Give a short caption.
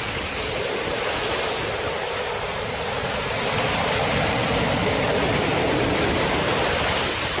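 Tall waterfall plunging onto rocks and a pool close by: a steady, full rush of falling water and spray.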